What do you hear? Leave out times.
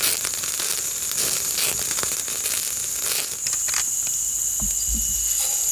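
Steady high-pitched chorus of crickets and other insects, with scattered knocks and clicks.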